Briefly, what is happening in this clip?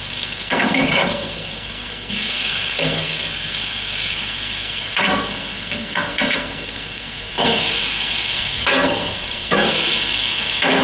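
Meat sizzling on a gas grill and in a frying pan.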